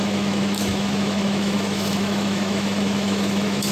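Steady electrical appliance hum, with two faint clicks of fingers against ceramic bowls, the first about a second in and the second near the end.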